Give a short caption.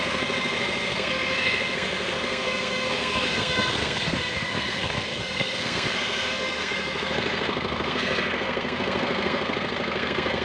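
Homemade circular saw bench ripping wooden planks: the blade cutting steadily through the wood over the steady running of its stationary engine, with a few brief dips in the cutting noise.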